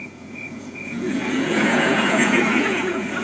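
A sitcom studio audience laughing, swelling up about a second in and carrying on to the end, heard through a television's speaker. Before the laughter there are faint, evenly repeated high chirps.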